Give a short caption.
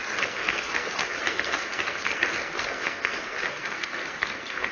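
Audience applauding.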